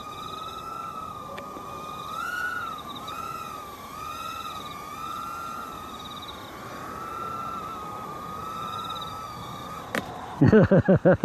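Tiny quadcopter's motors and propellers whining, the pitch wavering up and down as the throttle changes. The whine cuts off about nine and a half seconds in, as the quad drops into the grass.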